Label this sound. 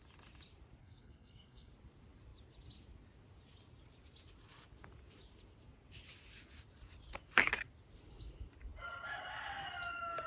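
rooster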